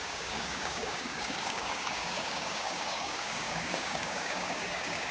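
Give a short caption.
Shallow rocky stream flowing steadily, a faint even rush of water.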